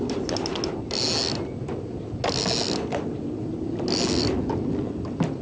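Spinning reel being cranked while a hooked carp is played on a bent rod, its gears turning steadily with clicks, and a short high rasp about every second and a half as the rod is pumped.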